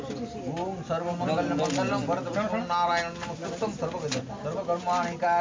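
Several people's voices talking over one another in a small room, with some words drawn out on held notes.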